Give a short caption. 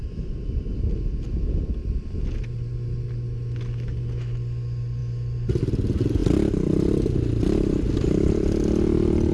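Pit bike engine running while being ridden over dirt and gravel, the revs rising and falling.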